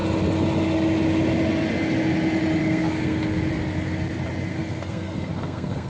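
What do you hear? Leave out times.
John Deere tractor engine working under load as it pulls a Kverneland CLC Pro field cultivator through stubble, with a steady whining tone over the engine.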